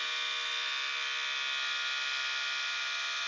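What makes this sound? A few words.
hair trimmer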